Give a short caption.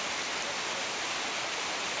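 Steady rush of a rocky stream spilling over small cascades among boulders.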